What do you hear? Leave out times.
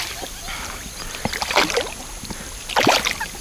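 Water splashing in shallow, weedy water as a hand grabs at a curimbatá fish: several separate splashes.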